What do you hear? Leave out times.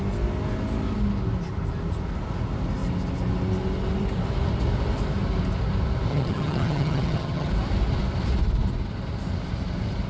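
Audi 2.0 TFSI turbocharged four-cylinder engine accelerating hard through the gears, revs rising and dropping back at each shift, with road and wind noise inside the cabin. It is being road-tested to check that it pulls under boost after a worn camshaft lobe and high-pressure fuel pump follower were replaced.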